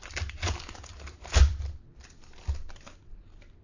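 Foil wrapper of a trading-card pack being torn open and crinkled by hand, with a loud crackle about one and a half seconds in. The crinkling dies down after about two seconds, leaving a few faint clicks.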